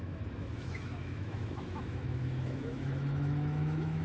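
Car engine running, its pitch climbing slowly and the sound getting louder from about halfway through as the car accelerates.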